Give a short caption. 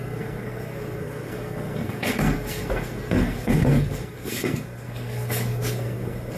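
Knocks and bumps of large toilet-partition panels being handled.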